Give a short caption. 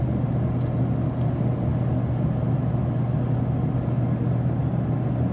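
Steady cabin noise of a passenger aircraft in flight: engine and airflow drone with a strong low hum and a thin, steady high whine above it.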